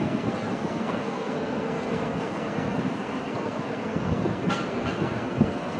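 Boeing 777-200's General Electric GE90 jet engines on the landing roll just after touchdown: a steady, rumbling roar. A sharp click is heard about four and a half seconds in.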